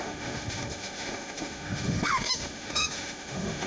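Five-week-old Great Bernese puppies padding and scrabbling over pea gravel, a steady rustle of small paws on loose stones. A short high-pitched rising cry comes about halfway through, with a brief thin squeak soon after.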